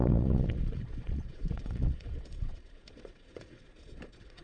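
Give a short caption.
Mountain bike riding down a dirt and gravel trail: tyres crunching on gravel.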